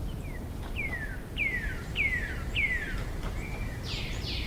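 A bird singing faintly: a run of five whistled notes about every half second, each sliding down in pitch, then a few harsher, wider downward notes near the end.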